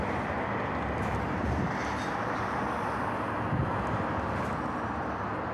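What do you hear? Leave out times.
City bus running, heard from inside.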